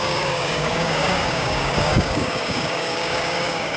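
Electric motor and propeller of a radio-controlled foam model aircraft whining steadily, its pitch wavering slightly with the throttle. A single thump about two seconds in.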